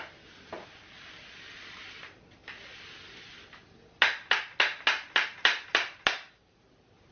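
Flat, bendable microfiber gap dust cleaner pushed along the floor under metal wire shelves: a couple of light knocks, a stretch of soft rubbing, then a quick run of about eight sharp strokes, some four a second, as it is worked back and forth.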